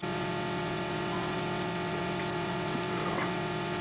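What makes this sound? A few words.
click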